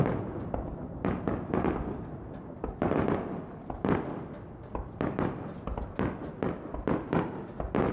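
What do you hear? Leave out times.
Aerial firework shells bursting in quick succession.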